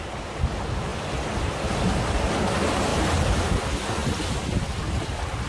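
Sea waves washing in, the hiss swelling to a peak about three seconds in and then easing, with wind buffeting the microphone.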